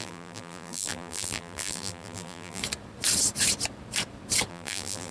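Tarot deck being shuffled by hand: about a dozen short, uneven rustles and flicks of cards, fairly quiet.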